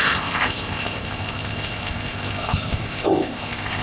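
Shrimp and broccoli stir-fry in sauce sizzling in the pan, with a serving spoon scraping against the pan a few times as the food is scooped up.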